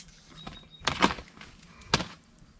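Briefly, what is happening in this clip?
Scattered light clicks and knocks of hands handling multimeter test leads and wiring at a gas furnace's control board.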